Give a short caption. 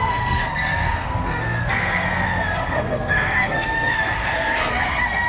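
Several gamecocks (fighting roosters) crowing over one another, one crow running into the next so the crowing never stops, with some clucking.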